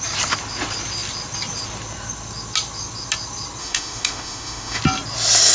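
Insects chirring steadily in the woods in a fast, even pulse, with four sharp clicks around the middle and a short crackle near the end as a boiled egg is handled and worked at with a sickle blade.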